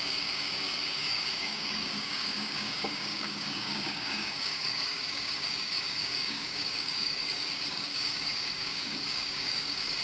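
Large vertical bandsaw running with a steady high hiss, its blade cutting through a block of wood pushed by hand.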